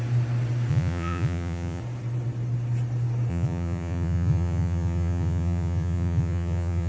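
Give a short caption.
Car mat washing machine running a wash cycle.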